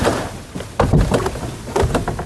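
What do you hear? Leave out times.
Irregular knocks and thumps of a freshly landed red fish flapping against the wooden deck boards of a small boat.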